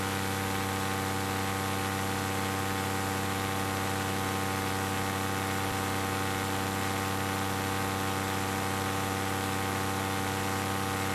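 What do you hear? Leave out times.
Paramotor engine and propeller running steadily in flight, heard close up from a camera on the frame.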